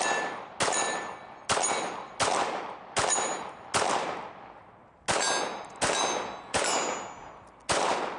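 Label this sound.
pistol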